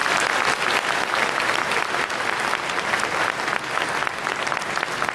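A large audience applauding together, a dense, continuous clatter of many hands clapping.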